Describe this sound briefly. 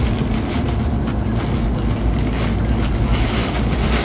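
Plastic packaging crinkling and rustling as a clothing item is unwrapped, with louder crackles now and then over a steady low hum.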